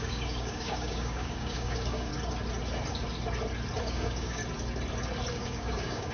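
Aquarium filter running in a turtle tank, its outflow splashing and trickling steadily into the water, with a low hum underneath.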